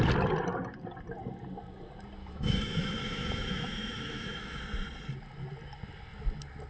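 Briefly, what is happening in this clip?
Scuba diver breathing through a regulator, heard underwater.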